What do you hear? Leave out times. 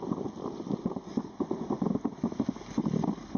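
Sledge sliding fast over packed snow and ice.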